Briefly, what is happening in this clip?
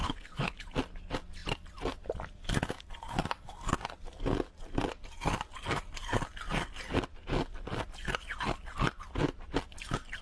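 Close-miked crunching and chewing of hard frozen ice sticks coated in green powder: a dense, continuous run of sharp cracks and crackles as the ice breaks between the teeth.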